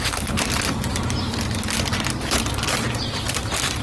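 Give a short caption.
Plastic mailer bag crinkling and rustling as it is cut open with scissors and the contents pulled out.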